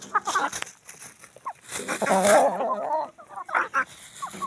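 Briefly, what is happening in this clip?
Domestic chickens clucking close by in irregular bouts while they feed.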